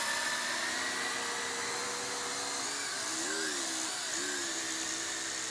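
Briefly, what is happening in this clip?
Small toy quadcopter's electric motors and propellers whining, the pitch rising and falling as the throttle is worked.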